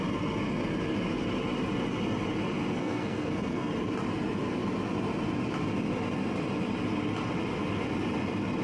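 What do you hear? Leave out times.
Steady rushing of a gas stove burner running under a large wok of simmering curry, unchanging in level.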